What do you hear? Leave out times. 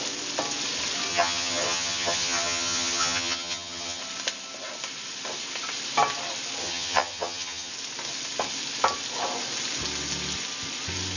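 Chopped onion and garlic sizzling in hot oil in a nonstick pan, with occasional clicks and scrapes of a plastic spoon stirring them.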